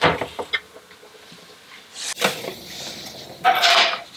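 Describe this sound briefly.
Kitchen cookware sounds: a spatula stirring and knocking in a stainless-steel saucepan, and glass food containers clinking as they are handled. The result is a string of separate clinks, knocks and scrapes, a few of them sharply louder.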